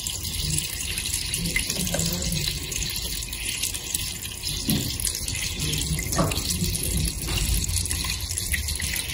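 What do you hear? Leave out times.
Steady trickling splash of water from an aquarium hang-on-back filter's outflow falling into the tank, with a few faint taps.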